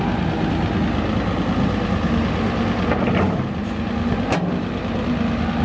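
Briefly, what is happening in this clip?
Caterpillar 320C excavator's diesel engine running steadily with a constant hum as it digs and loads soil into a dump truck, with a few short sharp knocks along the way.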